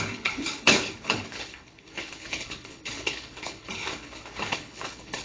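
Metal cooking utensils clinking and scraping against a plate, a bowl and a wok, in short irregular knocks.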